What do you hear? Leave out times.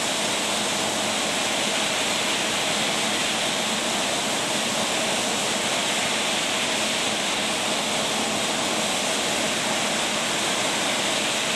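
Rotary bottle-filling machine running: a loud, steady, even rushing noise with no beat or change.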